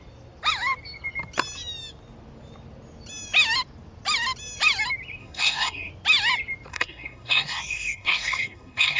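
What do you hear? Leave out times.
Footsteps crunching on dry leaf litter and twigs at walking pace, with birds chirping and singing short falling notes.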